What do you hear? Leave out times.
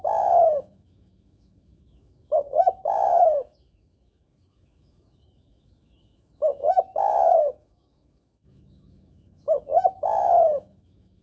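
Female spotted dove cooing to call a male.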